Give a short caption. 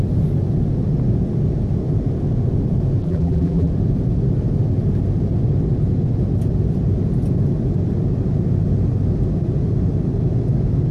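Steady low rumble inside an airliner's cabin as it taxis: the jet engines running at low taxi thrust under the hum of the cabin, with the wheels rolling on the taxiway.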